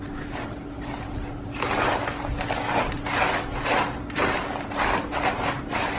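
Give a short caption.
Orchid bark potting mix crunching and scraping as it is pressed and settled by hand into a terracotta pot, in three spells of rapid scratchy rustling with a few single clicks between. A steady low hum runs underneath.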